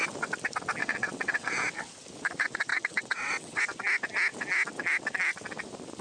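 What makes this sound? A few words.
duck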